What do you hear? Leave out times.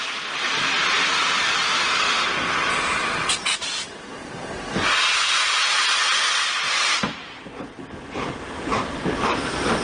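Steam locomotive 60163 Tornado, an LNER Peppercorn A1 Pacific, hissing steam.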